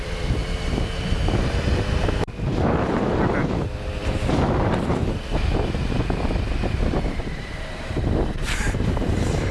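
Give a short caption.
Kawasaki Z900 inline-four engine revving up and down through a run of corners, under heavy wind noise on the microphone.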